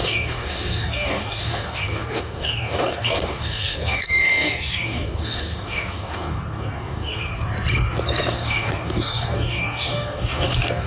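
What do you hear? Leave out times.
Birds chirping in short, repeated calls throughout, over a low steady hum.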